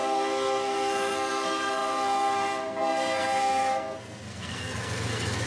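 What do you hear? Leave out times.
Norfolk Southern GE ES40DC diesel locomotive sounding its multi-tone horn for a grade crossing.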